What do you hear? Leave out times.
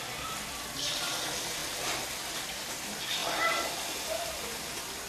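Rice-flour batter frying in small bánh khọt pans over kerosene stoves: a steady sizzling hiss, with faint voices and occasional light clicks of a ladle and tongs.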